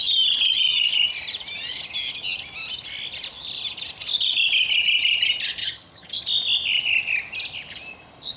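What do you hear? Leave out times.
Caged songbird singing a run of loud, repeated phrases, many of them falling sweeps of notes, with short pauses between.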